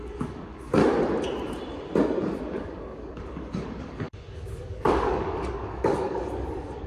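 Tennis rally on an indoor hard court: rackets striking the ball and the ball bouncing, a sharp hit every second or two that echoes in the hall. The loudest hits come about half a second in and about four and a half seconds in, and a brief gap breaks the sequence near the middle.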